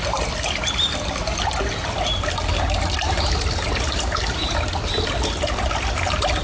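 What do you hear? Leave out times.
Shallow stream trickling and babbling over rocks: a faint, steady water sound.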